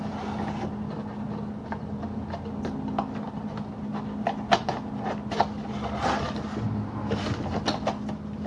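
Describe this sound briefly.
Folded cardstock papercraft pieces being handled and fitted together: scattered sharp taps, clicks and soft rustles as a card roof's slots are pushed onto the model's walls.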